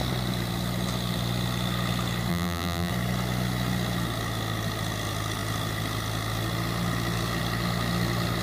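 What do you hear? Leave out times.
Kubota M6040SU tractor's diesel engine running steadily under load in a muddy paddy, its pitch shifting slightly up and down as the load changes.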